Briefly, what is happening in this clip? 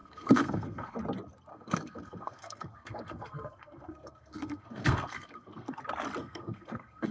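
Irregular knocks, rustling and splashy sounds of a handline being hauled in and a catch handled on a small wooden fishing boat, over a faint steady high tone.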